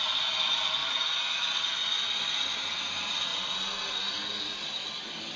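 Model diesel railcar running on layout track: a steady high motor whine with wheel-on-rail whirring and clatter, gradually fading as the train moves away.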